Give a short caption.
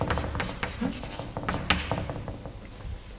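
Chalk on a blackboard.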